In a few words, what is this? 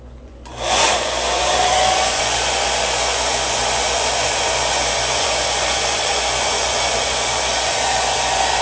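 hair dryer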